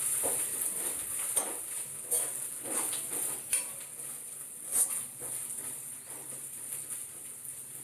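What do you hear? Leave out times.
Chopped onions and ginger-garlic paste sizzling in hot oil in a frying pan while a metal spoon stirs them, scraping and clicking against the pan now and then.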